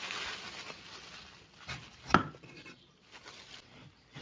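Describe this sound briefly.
Large kitchen knife peeling the spiny skin off a young gac fruit on a wooden chopping block: slicing and scraping.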